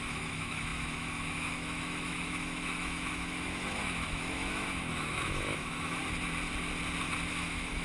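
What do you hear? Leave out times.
Quad ATV engine running at a steady pace along a rough trail, its pitch dipping and rising briefly a few times as the throttle is eased and reapplied, over constant rushing noise.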